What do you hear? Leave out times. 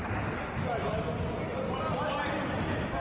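Basketball being dribbled and bounced on a hardwood gym court, with short knocks throughout, under players' shouts and calls in a large hall.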